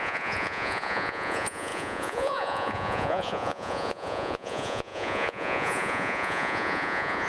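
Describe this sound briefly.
Table tennis ball clicking off bats and the table.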